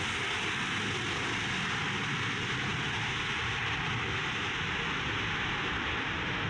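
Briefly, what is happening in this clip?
A Japan Airlines Boeing 737-800's turbofan jet engines running loud on the landing rollout.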